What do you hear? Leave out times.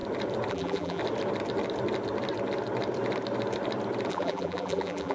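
Old top-loading washing machine running its motor and spinning tub.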